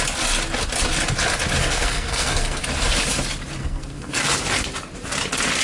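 Rustling and crinkling of white protective wrapping as a camera body is pulled out of its box and unwrapped by hand, with a quieter stretch a little past the middle.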